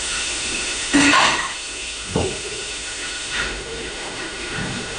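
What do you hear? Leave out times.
Raw broccoli being bitten and chewed close to the microphone: irregular crunching.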